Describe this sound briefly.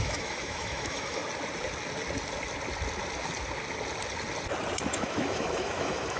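A stream of water flowing steadily, with a few sharp clicks or knocks.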